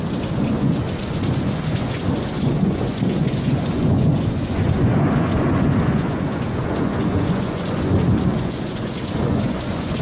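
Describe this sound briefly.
Heavy rain pouring steadily, with thunder rumbling low throughout a thunderstorm.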